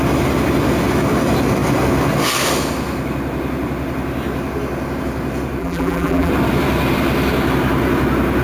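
Mercedes-Benz Citaro city bus engine idling steadily at a standstill. A short, sharp hiss of released air comes about two and a half seconds in. After it the idle drops to a quieter level for about three seconds, then comes back up.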